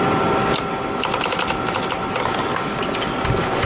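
Typing on a mechanical keyboard fitted with dye-sublimated PBT keycaps (Monstargear Ninja). An irregular run of quick key clacks starts about a second in.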